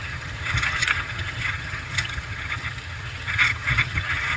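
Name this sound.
mountain bike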